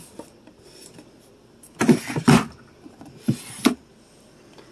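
A dresser drawer sliding on its runners and shutting with a sharp knock about two seconds in, then a second short slide about a second later.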